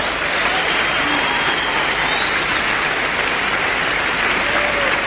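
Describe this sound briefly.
Concert audience applauding steadily, a dense continuous clapping.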